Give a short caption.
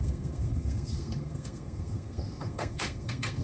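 A few light, sharp clicks of a small screw and hand tool being handled and fitted into a motorcycle's plastic under-seat panel.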